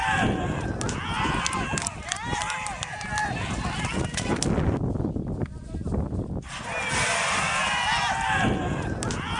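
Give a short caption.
Many overlapping voices shouting and calling out, with scattered sharp clicks over a steady low rumble.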